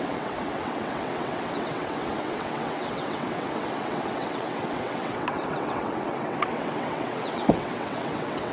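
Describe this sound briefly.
Insects singing steadily in summer vegetation: a continuous high-pitched drone with an evenly pulsed chirp just below it, over a steady rushing noise. A few small clicks.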